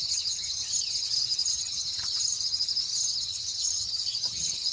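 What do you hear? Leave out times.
A dense, steady chorus of insects, a high shrill trill with a fast pulse.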